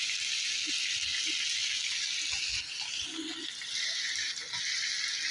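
Frying pan of spiced chicken and noodles sizzling softly on the stove, a steady hiss that fades for a moment about halfway through.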